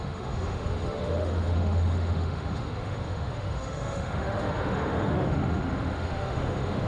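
Steady low rumble of background road traffic, swelling twice.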